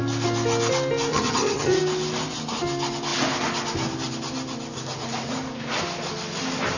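Charcoal rubbed and scrubbed across a canvas in quick back-and-forth strokes, several a second, a dry hissing rasp with each stroke.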